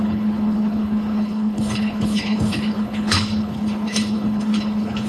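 Light metallic clinks and knocks of freshly welded steel pieces and tools being handled on a workbench, about half a dozen scattered taps with the sharpest about three and a half seconds in, over a steady low hum.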